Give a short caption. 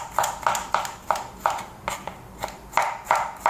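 Kitchen knife chopping garlic cloves on a plastic cutting board.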